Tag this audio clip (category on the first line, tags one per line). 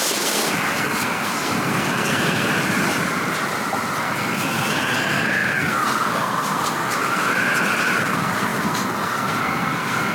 Sound effects > Other
sport
wing
sky
paragliding
filed-recording
wind
flying
fly
air